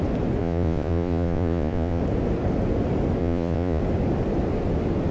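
Steady storm ambience of rain and wind: an even noise, heaviest in the low end, with no thunderclap or other sudden sound.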